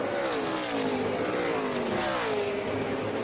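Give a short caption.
NASCAR Cup Series stock car V8 engines running at speed past the track microphones. Several passes are heard, each a falling engine pitch.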